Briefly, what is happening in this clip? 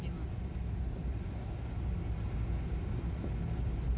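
Steady low road and engine rumble of a car driving through a road tunnel, heard from inside the cabin, with people talking at intervals.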